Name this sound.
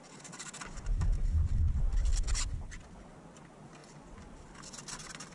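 packaging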